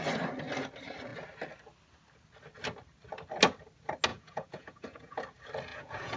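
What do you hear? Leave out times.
Small die-cast toy cars and trucks rolling and scraping over a plastic Hot Wheels Sto & Go playset, in irregular stretches broken by sharp clicks and knocks as they are set down and pushed around.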